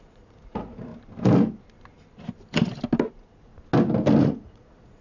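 Hard plastic ice packs being lifted out of a plastic chilly bin, clunking and scraping against its sides in several short bursts with quiet gaps between.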